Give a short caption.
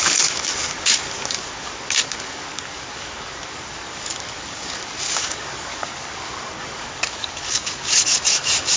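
Camillus Carnivore machete blade cutting into a thin wooden branch.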